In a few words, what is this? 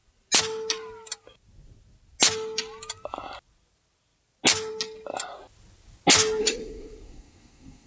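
air rifle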